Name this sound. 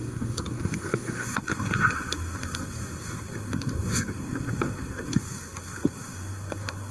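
wind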